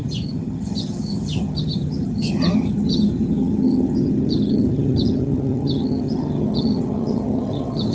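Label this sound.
bird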